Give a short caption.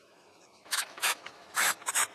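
Hand grease gun pumped in a quick run of loud scraping, clicking strokes, greasing the bearing of an electric lathe motor. A few scattered tool clicks come first.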